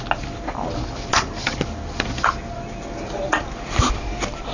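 Sharp clicks and snaps of stiff chrome trading cards being handled and flipped by hand, a string of separate clicks with the loudest about one and a half seconds in.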